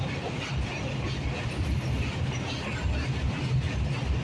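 Freight train's box wagons rolling past close by: a steady, heavy low rumble of steel wheels on the rails.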